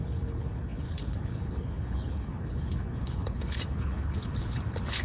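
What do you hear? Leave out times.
Outdoor ambience.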